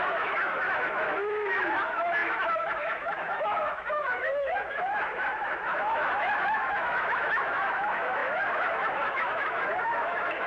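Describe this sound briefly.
Studio audience laughing loudly and at length, many voices together.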